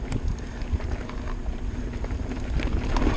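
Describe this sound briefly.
Mountain bike ridden over grass, dirt and roots: tyres rolling with the bike rattling and knocking over bumps.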